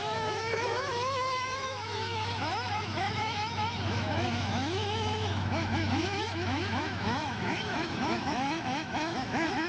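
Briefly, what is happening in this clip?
Several 1/8-scale nitro RC buggies' small two-stroke glow engines racing round the track, their high-pitched notes rising and falling in pitch, several at once and overlapping.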